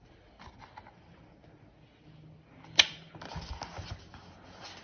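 A hardcover picture book being handled close to the phone: soft rustles and small clicks, with one sharp click about three seconds in.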